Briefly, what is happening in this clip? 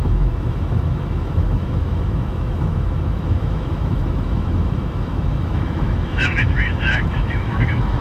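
Steady road and tyre rumble with engine noise, heard inside the cabin of a car driving at highway speed.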